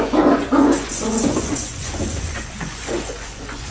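Young Australian Shepherd puppy yapping: three short, loud yips in quick succession in the first second, then fainter calls.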